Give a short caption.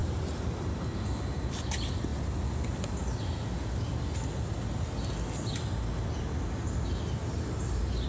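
Outdoor ambience.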